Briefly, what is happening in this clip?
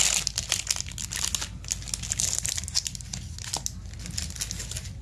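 Plastic candy wrappers crinkling as wrapped chocolate bars and sweet packets are handled and set down.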